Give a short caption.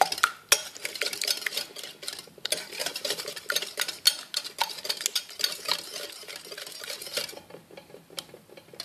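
Metal wire balloon whisk beating egg whites and sugar in a glass bowl: rapid, steady clicking and scraping of the wires against the glass, in several spells with short pauses. The mixture is being whisked over a warm water bath until the sugar dissolves, the first stage of a Swiss-style meringue.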